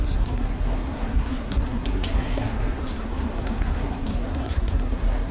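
Irregular wet clicks and drips from a mouth at bare skin, many small ones scattered through, over a faint steady low hum.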